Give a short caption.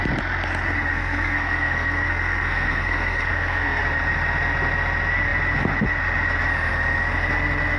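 Dennis Eagle side-loader garbage truck running at the kerb with a steady high whine, its engine revving up in spells while the automated bin arm lifts, tips and lowers a wheelie bin.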